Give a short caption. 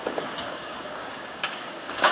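High-reach demolition excavator tearing down a concrete tower block: a steady machine noise under scattered cracks and knocks of concrete being crushed.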